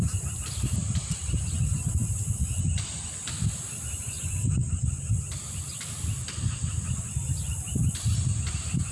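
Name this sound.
insects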